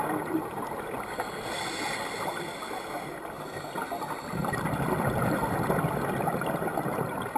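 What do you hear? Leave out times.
Scuba diver's regulator breathing heard underwater through a camera housing.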